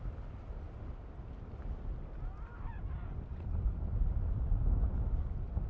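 Yamaha outboard of a center-console boat running through choppy inlet water, with the rush of waves and wind rumbling on the microphone; the rumble swells louder about two-thirds of the way in. A short, high, wavering call sounds about halfway through.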